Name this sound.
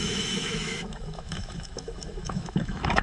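scuba regulator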